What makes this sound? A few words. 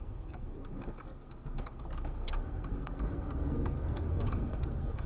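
turn signal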